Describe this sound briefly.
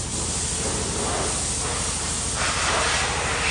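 Auto repair shop bay noise: a loud, uneven hiss over a low steady hum.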